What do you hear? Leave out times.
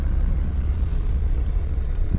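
Ram pickup truck driving on a snowy highway, heard from inside the cab: a steady low engine and road rumble with tyre hiss.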